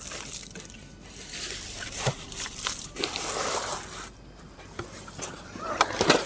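Rustling of nylon tent fabric and camping gear being handled in a tent doorway, with a few sharp clicks. A cluster of louder knocks comes near the end, as a backpack is pulled out through the opening.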